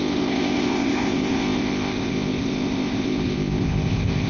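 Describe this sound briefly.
Small motorcycle's engine running steadily under way, heard from on the bike over wind and road hiss; the engine note shifts a few times.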